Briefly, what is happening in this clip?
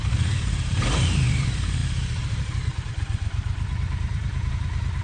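Triumph Bonneville T120's parallel-twin engine idling with an even, pulsing beat.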